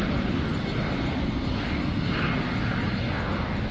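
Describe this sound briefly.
Jet airliner's engines running on the runway, heard from the apron as a steady rushing noise, with heavy low rumble on the microphone.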